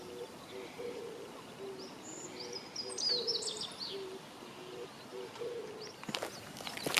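Wild birds calling outdoors: one bird gives a low call of short notes that repeat and alternate between two pitches the whole time, and another sings a quick series of high chirps in the middle. A few sharp clicks come near the end.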